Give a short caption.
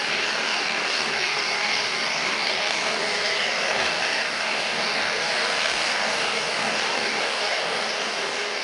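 Massey Ferguson 8480's six-cylinder diesel engine running steadily under load, pulling a six-furrow mounted plough through the soil, heard through a straight-pipe exhaust.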